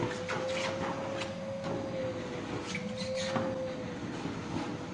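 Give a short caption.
Kärcher T 10/1 dry-cleaning vacuum cleaner switched on and running steadily while its hose sucks water out of a bucket.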